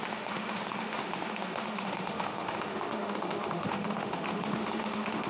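Paso Fino horses' hooves striking in their quick, even four-beat gait: a rapid, steady clatter of hoofbeats, the white horse's hooves clicking on a concrete sidewalk.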